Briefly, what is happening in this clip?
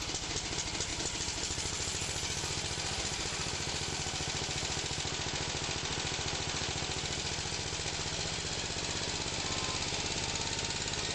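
Steady, fast chugging of a small single-cylinder diesel engine like that of a walk-behind tractor, running on without a break.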